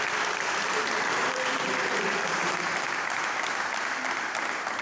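A roomful of people applauding, the clapping dying down near the end.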